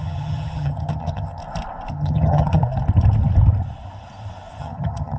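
Scuba regulator exhaust bubbles rumbling underwater in a burst midway through, with quieter hiss between breaths and scattered light clicks and knocks from gear being handled.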